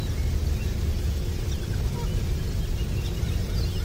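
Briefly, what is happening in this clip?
Wild birds calling by the water.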